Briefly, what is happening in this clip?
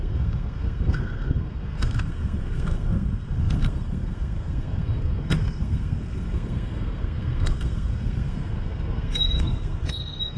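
Wind rumbling on an action camera's microphone while riding a bicycle. Scattered sharp metallic clicks and rattles come from the bike.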